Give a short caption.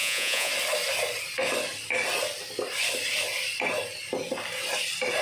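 A wooden spatula stirs and scrapes a thick masala paste frying in a metal kadai, over a steady sizzle.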